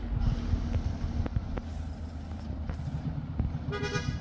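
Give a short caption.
Heavy vehicle engines running steadily.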